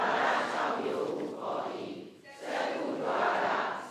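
Many voices speaking together in unison, a group recitation in long swelling phrases, with a short break about two and a half seconds in.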